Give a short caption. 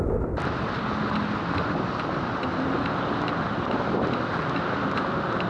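Wind buffeting the microphone of a moving camera.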